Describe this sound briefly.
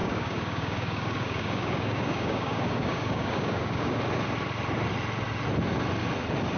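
Motorcycle riding over gravel and a dirt track: a small engine running steadily under wind and tyre noise.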